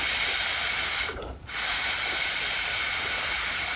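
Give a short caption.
Breath blown steadily through a plastic drinking straw onto wet Mod Podge gloss to push it into ripples: three long hissing blows with short pauses for breath, the last the longest.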